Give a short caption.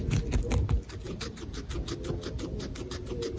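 Guinea pig chewing a celery stalk.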